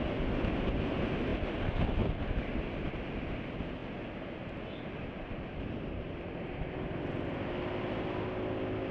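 A scooter ridden at road speed: wind rushing over the microphone together with engine and tyre noise, dipping a little around the middle as it slows, with a faint steady engine hum towards the end.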